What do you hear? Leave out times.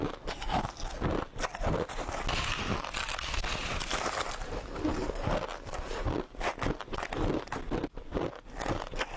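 Close-miked crunching of freezer frost being bitten and chewed: dense, irregular crackling crunches that go on without a break.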